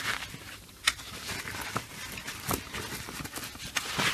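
Paper towel rustling as a hand rubs freshly oiled steel bolts and nuts inside it, with a few light clicks of the metal parts knocking together.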